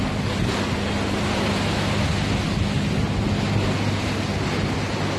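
Sea surf washing against the concrete tetrapods of a breakwater, with wind rumbling on the microphone and a steady low hum beneath.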